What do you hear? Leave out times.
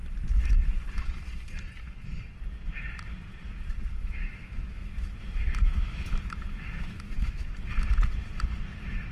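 Mountain bike riding down a dirt and gravel trail, heard from a camera mounted on the rider or bike: wind rumbling on the microphone and the bike rattling and jolting over bumps.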